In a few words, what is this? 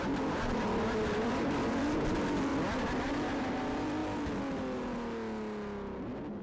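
car engine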